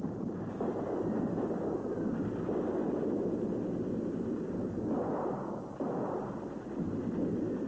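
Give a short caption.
Continuous battle noise of artillery explosions and gunfire, dense and unbroken, with a few falling whistles.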